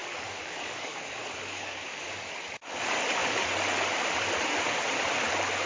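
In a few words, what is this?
stream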